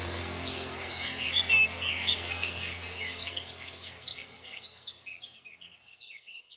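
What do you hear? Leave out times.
Birds chirping in quick, varied calls over a steady low hum.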